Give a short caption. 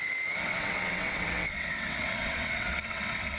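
410 sprint car's V8 engine at race speed, heard from on board.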